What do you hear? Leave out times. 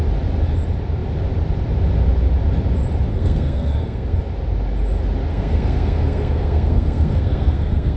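Cabin noise of a MAN A95 double-decker diesel bus under way: a steady low drone of engine and road.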